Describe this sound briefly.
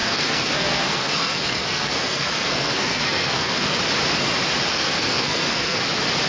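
Steady rush of water pouring down water-park slides and splashing into the runouts, an unbroken hiss.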